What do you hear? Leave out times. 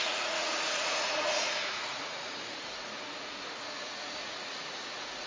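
Steady whirring and hissing of machinery.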